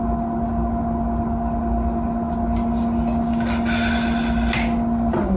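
Electric pottery wheel motor humming steadily, then after a sharp click about five seconds in the hum glides down in pitch and fades as the wheel winds down. Before that, a wet sponge and hands rub on the spinning clay.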